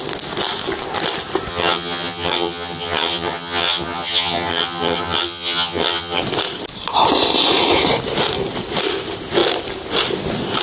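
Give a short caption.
Passion fruit seeds being bitten and chewed: a dense run of quick, crisp crackles and crunches.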